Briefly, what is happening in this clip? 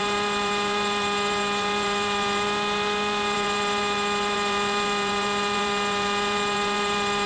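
A steady hum with many overtones, unchanging in pitch and level.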